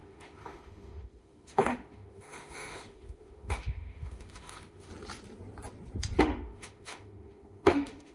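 Bajiquan form practice: four sharp stamps and slaps of a martial artist's feet and hands, the loudest about two-thirds of the way through, with a brief swish of clothing around two and a half seconds in.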